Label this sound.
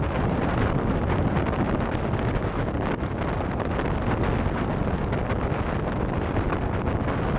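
car engine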